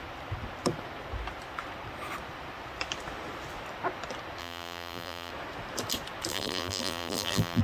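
A cat's claws and paws clicking on a minivan's windshield glass and roof as it climbs: a few faint taps, then a quick flurry of sharp clicks about six seconds in as it scrambles up the glass.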